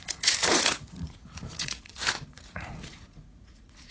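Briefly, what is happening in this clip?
Foil wrapper of an Upper Deck hockey card pack being slit with a small pocketknife and torn open, crinkling and crackling.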